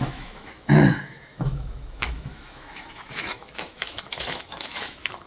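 Plastic food pouch crinkling and rustling as it is handled on a wooden rail, with scattered small clicks and taps. There is a brief voiced sound about half a second in.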